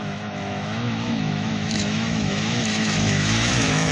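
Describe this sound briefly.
An off-road race truck's engine approaches through deep whoops, its pitch rising and falling as the throttle comes on and off over the bumps.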